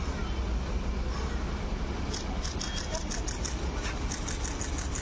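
Camera shutters clicking in quick runs, about four or five a second, starting about two seconds in, as photographers shoot a posed pair. Beneath them is the steady low running of a vehicle engine and street traffic.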